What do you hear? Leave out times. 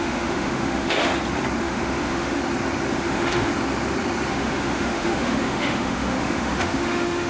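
JCB backhoe loader's diesel engine running steadily while the backhoe loads a tipper truck, a constant drone with a hum that comes and goes. A few short sharp knocks stand out.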